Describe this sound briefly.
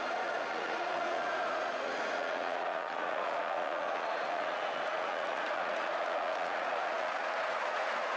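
Football stadium crowd noise from the stands, a steady din of many voices and clapping.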